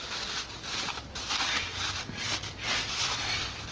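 Black plastic bag rustling irregularly as it is handled and opened by hand.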